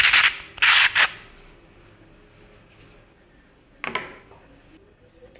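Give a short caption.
Hand rubbing on an abrasive surface with quick back-and-forth strokes, like hand sanding.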